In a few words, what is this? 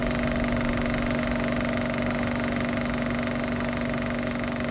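hum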